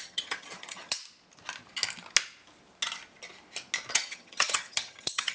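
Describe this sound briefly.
Hard plastic laptop battery case cracking and snapping as it is pried and broken apart with a screwdriver and pliers: a long, irregular run of sharp cracks and clicks, some loud.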